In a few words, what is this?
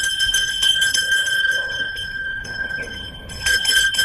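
handbell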